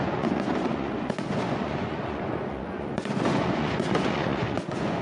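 Fireworks display: several sharp shell bursts, the loudest about a second or so apart, over a dense continuous crackle.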